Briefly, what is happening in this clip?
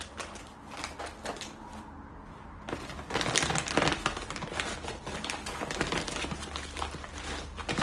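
Stiff sego gele headwrap fabric crinkling and rustling as hands shape and adjust the tied wrap.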